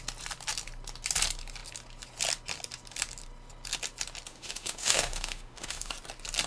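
Sports-card pack wrapper being torn open and crinkled by hand: a run of irregular crackles and crinkles, with a few louder tears.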